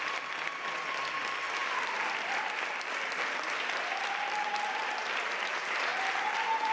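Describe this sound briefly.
Audience applauding steadily.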